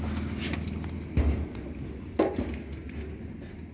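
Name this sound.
hum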